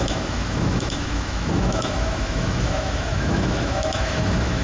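Computer mouse clicking five times, each click a quick double tick, roughly once a second with a gap in the middle, over a low steady room hum.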